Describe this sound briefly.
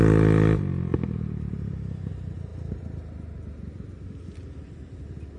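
Kymco Xciting 250 scooter with a replica Akrapovič exhaust accelerating away.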